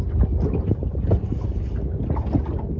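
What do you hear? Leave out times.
A fishing boat at sea: a steady low engine hum, with wind buffeting the microphone and small irregular knocks and ticks.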